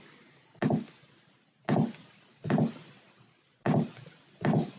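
Keys on a computer keyboard pressed one at a time. Each press is a short, dull knock, about one a second.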